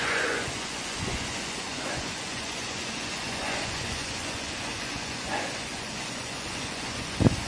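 Steady rushing of a waterfall splashing down onto rocks, with a short low thump near the end.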